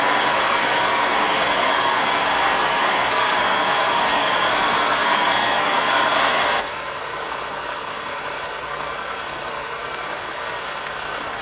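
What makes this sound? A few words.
spray rig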